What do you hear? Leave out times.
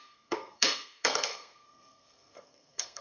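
A hand hammer strikes saw teeth resting on a small anvil's bevel, setting (bending) the teeth of a handsaw.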